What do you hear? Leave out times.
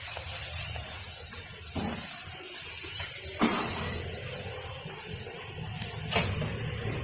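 Steady high-pitched insect chorus buzzing without a break, over a low rumble, with a few scattered knocks.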